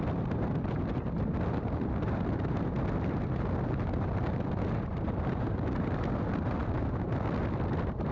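Wind buffeting the microphone over the steady rumble of a passenger train's coach running at speed, heard from a camera held out beside the coach.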